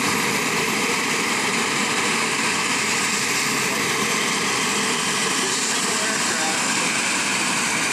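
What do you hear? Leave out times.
Small twin turbine jet engines of a radio-controlled A-10 Thunderbolt model running on the ground.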